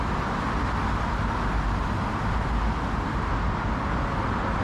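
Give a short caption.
Steady rumble and hiss of moving vehicles, continuous and even, with no single event standing out.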